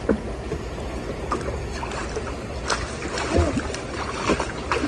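Light, irregular splashing of a young child kicking and stroking through pool water, over a low steady rumble.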